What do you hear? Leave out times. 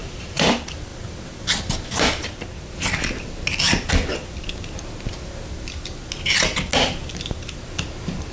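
Y-shaped vegetable peeler scraping strips of tough skin off a butternut squash: about a dozen short, uneven scraping strokes with pauses between them.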